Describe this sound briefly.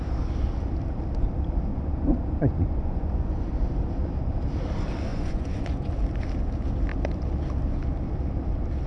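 Steady low wind rumble buffeting the microphone, with a few faint clicks now and then.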